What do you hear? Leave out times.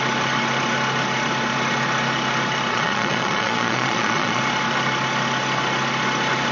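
Slant-bed CNC lathe with a powered tool turret cutting concentric grooves into the face of a metal disc.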